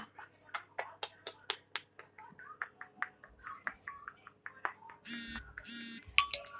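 A quick run of sharp clicks, about four a second, such as a person makes to call a puppy, then two short rasping sounds a little past the middle and one louder click after them.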